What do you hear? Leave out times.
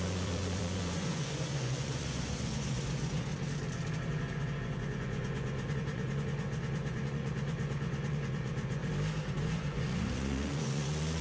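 Yamaha Bravo snowmobile's single-cylinder two-stroke engine running and warming up on its first start of the season, its revs swinging up and down a few times.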